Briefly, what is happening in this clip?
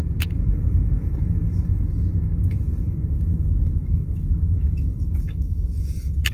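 Steady low road and engine rumble inside a moving car's cabin.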